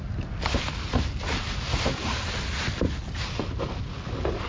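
Irregular knocks and rustling as a landing net holding a freshly caught small catfish is handled against the side of a kayak, the loudest knock about three seconds in, over a low steady rumble.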